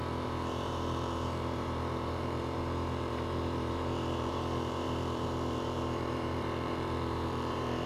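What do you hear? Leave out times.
Mariner 3.5 hp single-cylinder four-stroke outboard running steadily at wide-open throttle, pushing a loaded inflatable boat, with water rushing past the hull.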